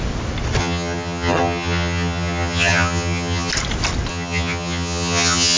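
Small splashes and drips of water, a few separate ones and a longer splash near the end, over a low steady hum.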